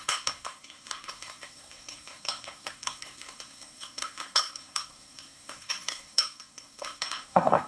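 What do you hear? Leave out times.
A metal utensil whisking raw egg and grated parmesan in a white ceramic bowl.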